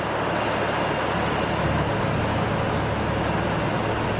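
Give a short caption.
Roadtec RX500 cold planer running steadily while milling off worn asphalt, its diesel engine and cutting drum making a continuous low machine noise.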